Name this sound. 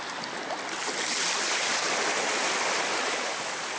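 waves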